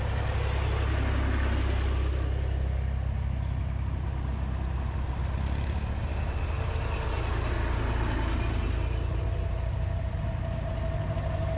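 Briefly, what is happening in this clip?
Vintage tractors and a wartime military jeep driving past one after another, their engines running with a steady low rumble.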